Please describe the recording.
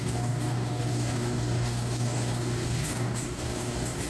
Sound effects > Other mechanisms, engines, machines
Garage Door (Closing)
My house's garage door closing for about 15.5 seconds.
garage, shutters, overhead, house, door